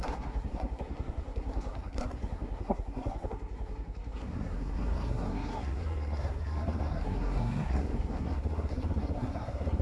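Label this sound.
motorcycle engine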